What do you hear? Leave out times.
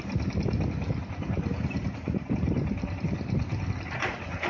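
Diesel engines of two Komatsu hydraulic excavators running under working load while they dig rock.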